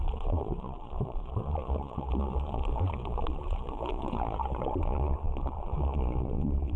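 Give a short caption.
Muffled underwater sloshing and bubbling from a camera held below the surface, with swimmers' kicks churning the water.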